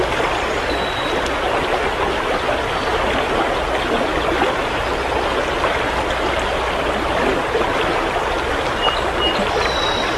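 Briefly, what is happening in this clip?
River water lapping and moving steadily along the bank, an even watery rush with no breaks, with a few faint high chirps here and there.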